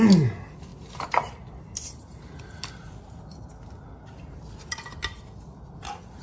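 Hard plastic pieces of 1980s G.I. Joe playsets clicking and clattering as they are picked up and handled, a handful of separate sharp clicks spread over several seconds.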